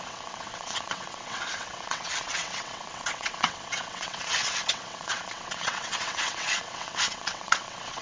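Small cardstock gift boxes being handled and stacked: irregular paper rustling with light taps and clicks. A steady background hum underneath cuts out near the end.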